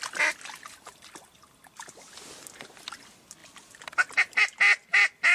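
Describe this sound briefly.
A hunter's mallard duck call blown in hen-like quacks, close and loud.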